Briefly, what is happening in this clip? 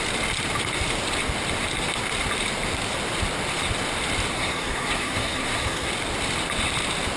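Orange Five full-suspension mountain bike rolling fast down a gravel trail: steady tyre rumble and wind noise, with the bike rattling in small clicks and knocks over the bumps.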